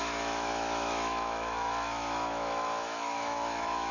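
Small portable electric air compressor running steadily, its motor and piston pump charging the tank with air to blow the water out of the house's plumbing lines.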